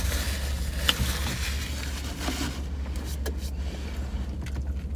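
Paper napkin rustling as hands are wiped, fading out a little under three seconds in, over the steady low hum of a car's cabin. A few faint clicks follow.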